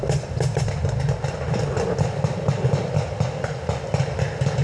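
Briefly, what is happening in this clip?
Paintball markers firing: scattered sharp pops, some in quick runs, over a steady rustle of movement.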